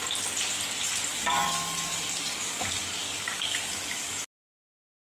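Chicken nuggets frying in hot oil in a frying pan: a steady sizzle with scattered crackles. A short knock with a brief ring sounds about one and a half seconds in. The sound cuts off abruptly near the end.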